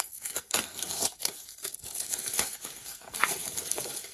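Thin plastic wrapping crinkling and crackling in a continuous run of sharp little clicks as a wooden magnetic board wrapped in it is handled.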